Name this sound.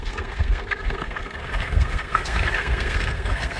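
frying food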